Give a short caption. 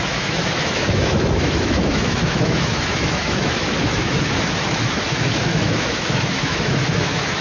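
Heavy rain pouring steadily, streaming off a roof edge, with thunder rumbling: faint low rolls early on.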